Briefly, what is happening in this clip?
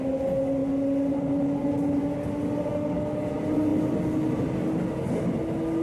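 JR West 681 series GTO-VVVF inverter whine as the train accelerates away from the station, two tones rising steadily in pitch.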